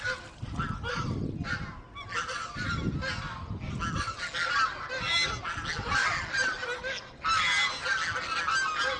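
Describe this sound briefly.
A large flock of white domestic geese honking, many short calls overlapping without a break.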